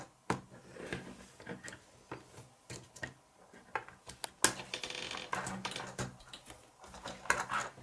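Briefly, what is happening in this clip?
K'nex plastic rods and connectors clicking and rattling as they are handled and snapped together, with sharp clicks scattered irregularly throughout and a few longer stretches of plastic pieces rubbing and rattling against each other.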